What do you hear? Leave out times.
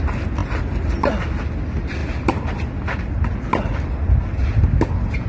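Tennis ball struck by a racket in a baseline rally: sharp pops of racket hits.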